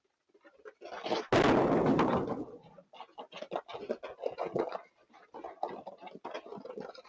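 A deer crashes into a garage door with a loud bang and a rattle that rings on for about a second, about a second in. Then hooves clatter and scrabble on the concrete driveway as the deer scramble up and run.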